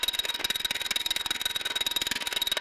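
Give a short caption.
A slapper file striking a steel fender in sped-up footage. The slaps run together into a fast metallic clatter with a ringing tone from the sheet metal. It comes in about five runs broken by short pauses.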